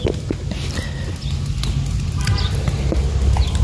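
A few sharp clicks or taps, two close together near the start and one about three seconds in, over a steady low rumble, from handling near a caged pepper plant.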